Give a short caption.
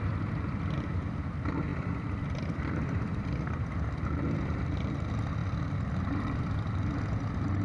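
Motorcycle engine running at riding speed with steady wind rush, heard from on the bike.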